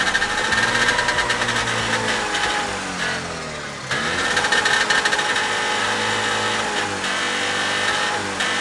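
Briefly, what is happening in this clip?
Trabant 601's two-stroke two-cylinder engine revving over and over, its pitch rising and falling with each blip of the throttle.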